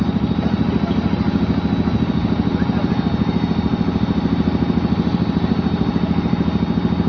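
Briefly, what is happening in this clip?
A steady low mechanical hum, like an idling engine, runs unbroken with no speech while a crowd stands in a silent tribute.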